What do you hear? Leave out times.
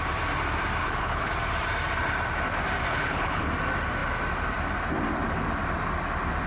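2002 Chevrolet Silverado K3500's V8 engine idling steadily.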